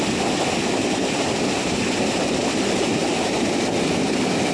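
Small waterfall on a mountain stream: water rushing steadily.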